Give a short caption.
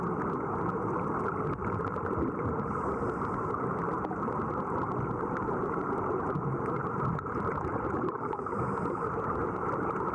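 Steady, muffled underwater noise: a dense rumble and hiss with no separate events.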